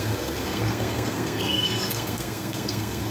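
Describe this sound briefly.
Palm-fruit batter fritters deep-frying in hot oil in a metal wok, a steady sizzle, with a low steady hum beneath.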